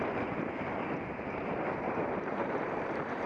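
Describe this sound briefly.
Wind buffeting the microphone of a camera riding along a road.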